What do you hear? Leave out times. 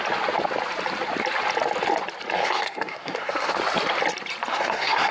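Water rushing past the hull of a JY15 sailing dinghy under way, a steady wash with frequent irregular slaps and splashes of spray against the hull.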